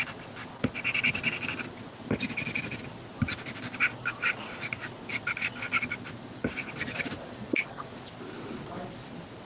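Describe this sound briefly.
A pencil scratching across paper laid on an inked acrylic plate, drawing a trace monoprint.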